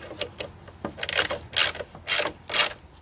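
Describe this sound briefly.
Hand socket ratchet clicking as it tightens a nut on a snowblower's metal headlight bracket: a few single clicks.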